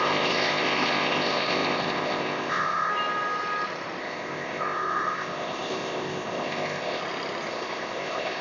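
Steady road-traffic noise from a busy street, with a vehicle horn sounding twice: a honk of about a second some two and a half seconds in, and a shorter one about two seconds later.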